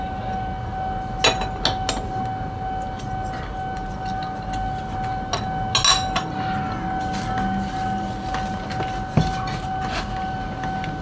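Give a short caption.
A metal spanner and parts clinking and knocking against the engine and clutch housing of a Stihl 440 chainsaw during reassembly: scattered sharp taps.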